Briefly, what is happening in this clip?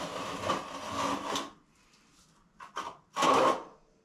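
Hand float rubbing over fresh cement render on a wall in scraping strokes: long unbroken passes.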